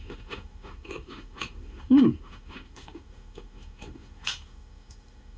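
Close-up chewing and mouth noises of someone eating curry rice with a plastic spoon: many small wet clicks and smacks. A short vocal hum about two seconds in, and a sharper click about four and a half seconds in.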